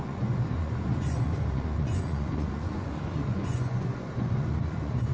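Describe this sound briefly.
Steady low mechanical hum.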